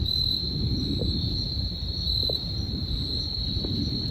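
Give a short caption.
Insects trilling steadily in a high continuous drone.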